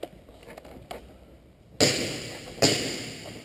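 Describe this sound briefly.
A few faint ticks.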